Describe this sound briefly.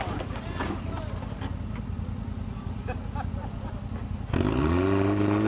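Off-road 4x4 engines running under load as the vehicles crawl down a steep dirt slope.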